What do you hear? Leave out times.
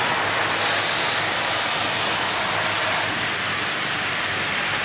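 Factory-floor din from rows of automatic valve-body machining machines running together: a steady, even noise with a lot of hiss.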